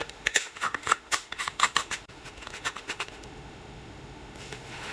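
Plastic lampholder shell being screwed onto its base: a rapid run of small plastic clicks and scrapes from the threads lasting about three seconds.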